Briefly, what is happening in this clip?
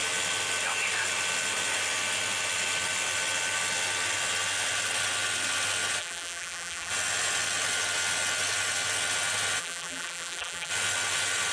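Dalla Corte espresso machine's pump running steadily during a shot extraction.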